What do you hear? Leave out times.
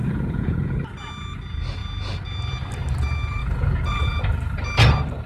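Dump truck diesel engines running at low speed.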